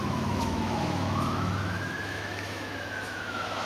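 A siren wailing, its single tone falling, rising slowly and falling again, with a low rumble underneath in the first half.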